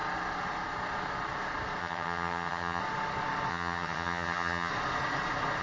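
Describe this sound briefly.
Racing kart engine heard on board at racing speed.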